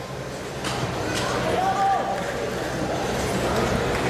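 Indistinct voices and general crowd noise in a large hall, with one voice calling out briefly about two seconds in.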